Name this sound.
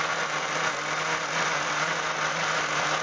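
nitro engine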